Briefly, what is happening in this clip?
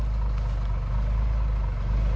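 Scania heavy-haul truck's diesel engine running steadily at low speed as it drags a loaded low-bed trailer around a tight bend, its note shifting a few times.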